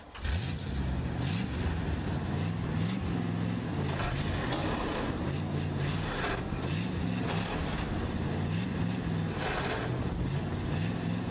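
1959 Chevrolet Viking tow truck's engine coming in suddenly about half a second in, then running hard, its pitch rising and falling repeatedly as the truck works under load moving a shipping container.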